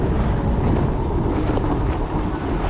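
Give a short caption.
Heavy wind rumble on a camera microphone while riding a fat bike down a rough dirt track, with scattered clicks and rattles from the ride over the ground.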